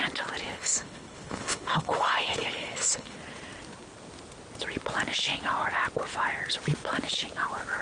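A woman's soft whispering in short breathy bursts, with a pause of over a second near the middle.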